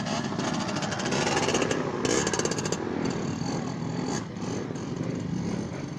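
Small two-stroke trail motorcycle engine revving hard at high revs while climbing a slope, loudest about two seconds in.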